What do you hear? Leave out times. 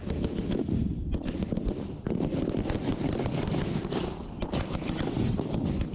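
Blank gunfire in a mock battle: rapid bursts of automatic fire mixed with single shots, going on almost without a break, with a few short lulls.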